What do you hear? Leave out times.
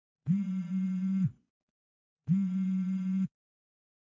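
Mobile phone ringback tone of an outgoing call ringing.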